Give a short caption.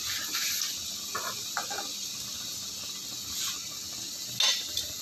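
Cooking oil sizzling with a steady soft hiss around banana fritters in a wok, the flame just turned low.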